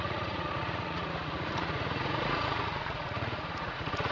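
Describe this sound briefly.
Motorcycle engine running steadily on the move, its pitch shifting several times as the revs change.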